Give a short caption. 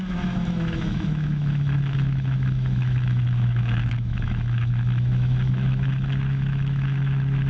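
Ariel Atom 300's 2-litre supercharged engine running hard on track.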